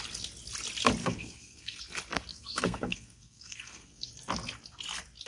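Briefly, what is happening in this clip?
Water splashing in a plastic basin: a plastic dipper scooping and pouring water, and a hand dipping and splashing, in a series of irregular splashes.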